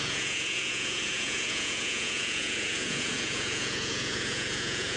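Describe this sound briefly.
Gas-engine pressure washer running steadily under load, with the spray gun hissing as it jets soapy water through the downstream injector.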